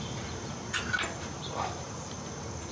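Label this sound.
insect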